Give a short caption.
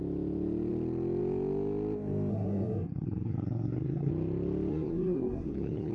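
Ducati Monster 821's L-twin through a QD slip-on muffler, heard from the rider's seat. It runs hard at speed with a few gear changes.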